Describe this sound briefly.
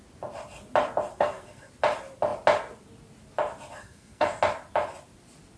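Chalk writing on a small blackboard.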